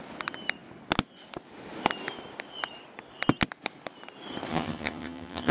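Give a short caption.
Fireworks going off: a steady run of sharp bangs.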